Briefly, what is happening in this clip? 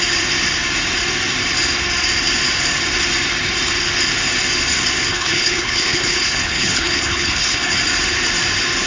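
Steady mechanical hum with a hiss over it, unchanging throughout, with no distinct handling clicks standing out.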